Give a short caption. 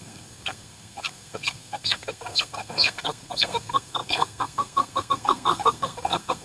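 Chukar partridge calling.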